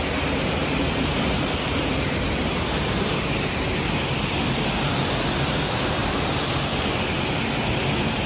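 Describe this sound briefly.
Waterfall and cascade rushing steadily over boulders into a rock pool.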